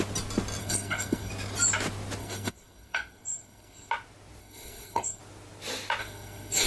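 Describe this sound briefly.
Scattered knocks and clatter of kitchen work with pots and utensils.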